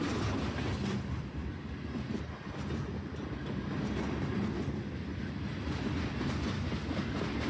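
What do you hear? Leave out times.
Freight train cars rolling past at close range: a steady rumble of steel wheels on rail, with repeated clickety-clack as the wheels cross rail joints.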